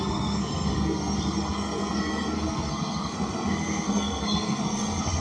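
Cabin noise inside a moving city transit bus: a steady low rumble from the Cummins Westport L9N natural-gas engine, drivetrain and road, with light rattles from the interior.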